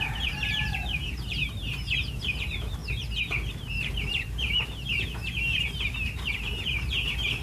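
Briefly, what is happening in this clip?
A brood of young chicks peeping without pause, a dense chorus of short, high, falling cheeps, over a low steady hum.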